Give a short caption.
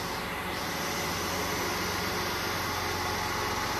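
TER regional train moving slowly along the platform.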